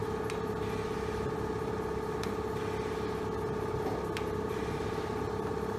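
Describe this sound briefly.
Special Adhesive Process Machine MkIII F1 running in a continuous production run.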